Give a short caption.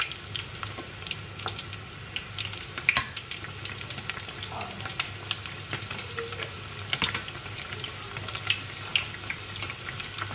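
Chicken-topped bread slices deep-frying in hot oil in a stainless steel pot: a steady sizzle thick with sharp crackles and pops. A steady low hum runs underneath.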